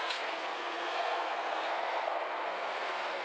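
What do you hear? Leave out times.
Tokyu 8500 series electric train passing close by, a steady loud run of wheel and running noise with wheels clacking over the rail joints.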